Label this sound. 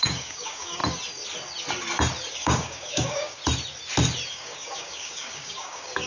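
mortar and pestle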